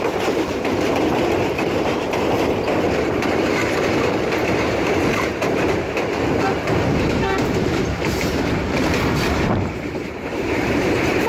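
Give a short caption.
Diesel locomotive running along the track, heard from on board as a steady rush of wind and rail noise.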